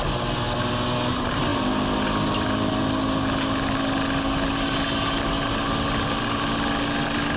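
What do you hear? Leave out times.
Subaru BRZ's naturally aspirated 2.0-litre flat-four, heard from inside the cabin under hard acceleration on track.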